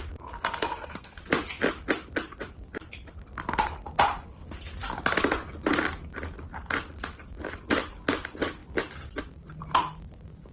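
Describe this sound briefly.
Close-up chewing and crunching of dry chalk in the mouth: crisp crackling crunches at a steady chewing pace.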